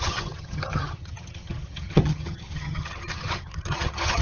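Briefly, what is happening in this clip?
Trading-card packs being handled and a foil pack wrapper crinkling and tearing open by hand, with a few light knocks as the box and packs are moved.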